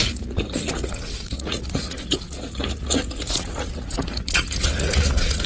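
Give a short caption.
Close-miked ASMR eating of a spicy Indonesian meal of stir-fried sliced beef, fried chicken and raw stink beans.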